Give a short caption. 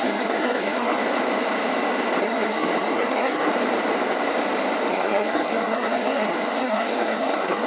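Suzuki V-Strom 650's V-twin engine running steadily at cruising speed on a gravel road, mixed with a steady rush of wind and tyre noise and a thin steady whine.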